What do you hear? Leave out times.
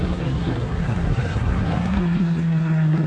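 Kawasaki Ninja 1000's inline-four engine heard from on board, pulling uphill. Its pitch climbs as the throttle opens and drops back as it is rolled off for the bends, again and again, over a steady rush of wind.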